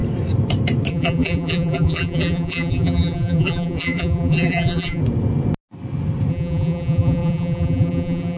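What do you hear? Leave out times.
Metal spoon clinking against a small ceramic bowl.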